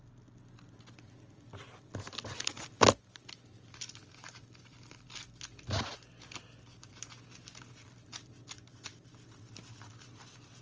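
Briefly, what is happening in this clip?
Pokémon card collection box packaging being handled and unpacked: bursts of tearing and crinkling of cardboard and plastic.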